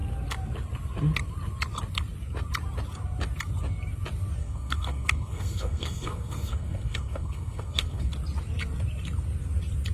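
Someone eating a shredded banana-flower salad by hand: many small crisp clicks of chewing and of fingers working the food in a steel bowl, over a low steady rumble.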